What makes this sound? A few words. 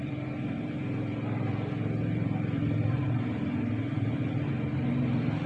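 background rumble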